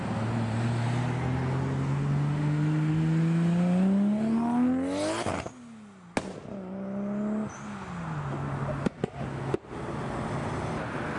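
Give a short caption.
Modified car engines.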